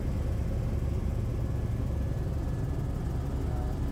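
Steady in-flight cabin noise of an Airbus H125 (AS350 B3 Ecureuil) single-turbine helicopter: a dense low drone from the main rotor and Arriel 2B turbine. A faint steady high whine sits over it from about halfway in.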